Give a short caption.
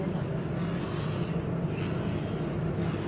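Electric motor-driven sand mixer running, its paddles churning grey moulding sand in a steel trough: a steady low mechanical hum with a gritty scraping haze above it.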